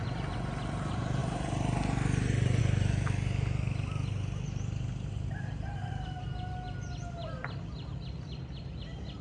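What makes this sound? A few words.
rooster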